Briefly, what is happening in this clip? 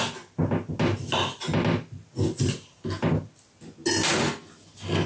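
Kitchen knife chopping cucumber on a wooden chopping board.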